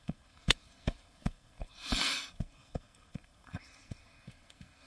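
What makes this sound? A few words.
knocking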